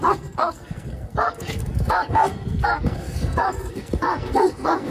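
Large shepherd dogs in their pens barking repeatedly, a rapid run of barks at about three a second.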